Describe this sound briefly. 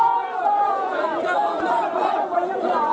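A large crowd of men's voices, many talking and calling out at once over one another, a steady dense babble with no single voice standing out.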